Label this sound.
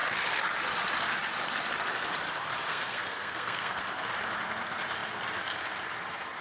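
model train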